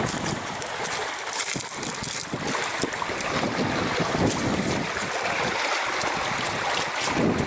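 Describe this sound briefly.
Wind buffeting the microphone in gusts, over river water lapping and splashing against the rocks of the bank.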